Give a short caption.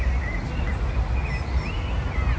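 Small birds chirping repeatedly in short, quick calls over a steady low outdoor rumble.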